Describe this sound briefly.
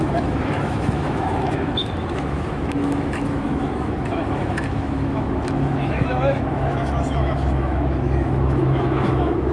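Players' scattered shouts and calls during an outdoor five-a-side-style football match, over a steady low hum of urban traffic.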